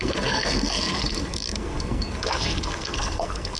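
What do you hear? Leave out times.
River water flowing and lapping, with small intermittent splashes from a hooked brown trout being played at the surface close to the angler.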